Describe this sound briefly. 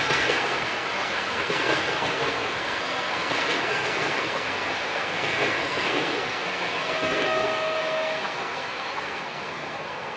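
Locomotive-hauled passenger train passing on electrified track, the wheels of its coaches clattering over the rail joints.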